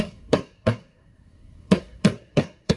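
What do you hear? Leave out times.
Hammer blows on steel driving a worn bearing out of a Hustler Raptor SDX mower deck spindle housing, each blow ringing.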